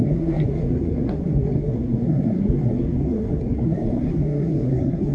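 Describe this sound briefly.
Steady low rumble of cabin noise inside an Airbus A330-243 airliner in flight: the drone of its Rolls-Royce Trent 700 engines and the rush of airflow over the fuselage, heard at a window seat over the wing.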